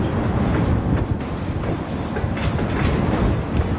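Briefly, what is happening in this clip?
Freight train cars rolling past on steel wheels with a steady rumble.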